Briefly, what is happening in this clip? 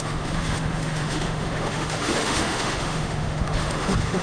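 Boat engine running at idle as a steady low hum, with water sloshing and lapping against the hull.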